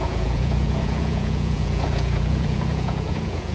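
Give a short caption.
Dump truck's diesel engine running steadily while the raised bed tips its load, with faint rattles of soil and stones spilling off.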